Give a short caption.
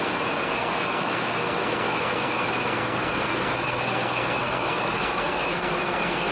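Class 43 HST power car's diesel engine idling steadily, a high whine held over its low running note.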